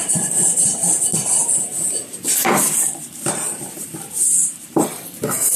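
Wooden rolling pin rolling scone dough out on a wooden table, with a few sharp knocks of wood on the tabletop, the loudest about halfway through.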